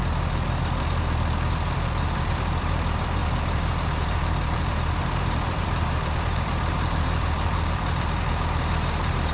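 Heavy diesel engine idling steadily at an even speed.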